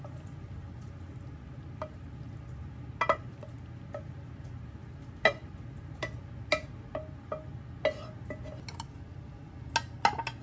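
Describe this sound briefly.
Steady frying sizzle of egg in a rectangular tamagoyaki pan on a gas stove. After a sudden cut, there are scattered clinks and knocks: a spatula and a nonstick frying pan against a ceramic bowl.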